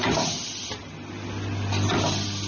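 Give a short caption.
Semi-automatic mute terminal crimping machine crimping terminals onto wires.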